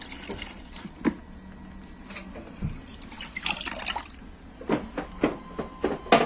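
A hand moving wet laundry around in a plastic basin of soaking water: irregular splashes, drips and sloshing, with brief louder bursts midway and about two-thirds of the way in.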